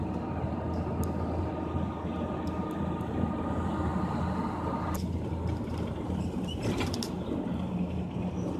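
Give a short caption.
Engine and road noise of a vehicle climbing a winding mountain road, heard from inside the cabin as a steady low hum.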